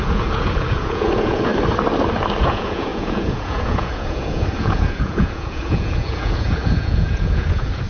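Mountain bike ridden over loose, rocky dirt singletrack: a continuous rumble of the tyres on the loose surface, with the bike rattling and knocking over the bumps.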